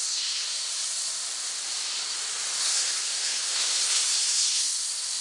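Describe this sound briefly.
Pressure washer spraying water onto the car, a loud steady hiss.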